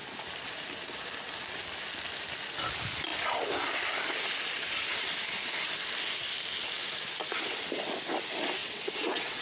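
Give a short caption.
Metal ladle stirring chicken curry in an aluminium pot over a wood fire, with the ladle scraping and knocking against the pot over a steady sizzling hiss from the hot curry.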